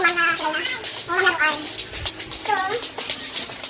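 Indistinct voices that no words can be made out from, with short rising-and-falling pitched calls about one and a half seconds in and again near three seconds, over a patter of small clicks.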